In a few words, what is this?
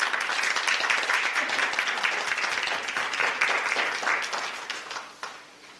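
applause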